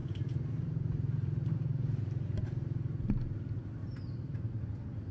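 A steady low motor hum, with one sharp knock about three seconds in as a corn cob is set down on a wooden table.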